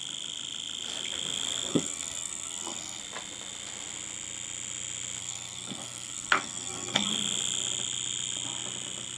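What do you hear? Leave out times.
Home-built reed switch pulse motor running on six volts.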